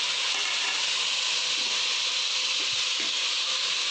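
Fried chicken and pork chop pieces sizzling steadily in hot oil with sautéed garlic, onion and green bell pepper in a stainless steel pot.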